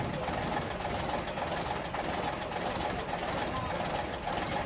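Leyland double-decker bus's diesel engine idling steadily at a standstill, with people talking around it.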